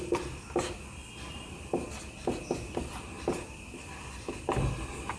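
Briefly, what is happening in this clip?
Marker pen on a whiteboard.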